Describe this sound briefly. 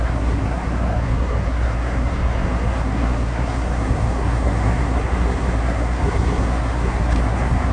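Steady city traffic noise: cars running on a busy street, a constant low rumble with no single vehicle standing out.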